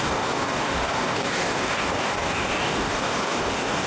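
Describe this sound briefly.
River water flowing steadily.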